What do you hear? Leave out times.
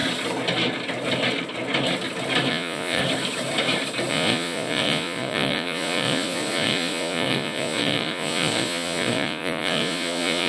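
Powered paddy thresher running: the spinning toothed drum rattles and rasps through bundles of rice straw held against it, a continuous clattering noise that swells and dips, over the steady drone of the machine.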